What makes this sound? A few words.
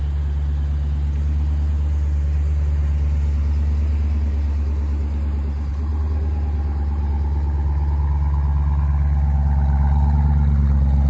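car engine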